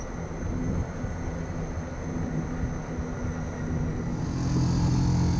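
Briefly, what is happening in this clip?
Quad bike engine running as it pulls uphill, with an uneven rumble of wind on the microphone.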